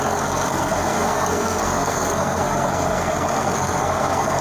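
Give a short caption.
Small Holder A55 diesel tractor running steadily at working revs, driving a PTO-powered Röll Compact double rotary mulcher that is cutting grass.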